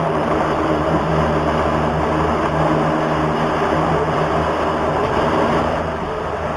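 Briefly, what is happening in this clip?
Hamburg U-Bahn DT3-E train heard from just behind the driver's cab.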